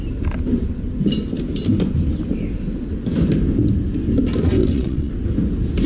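Hand-handling clatter: a cable and small workshop objects moved about on a concrete floor, giving a few light clinks and knocks over a steady low rumble.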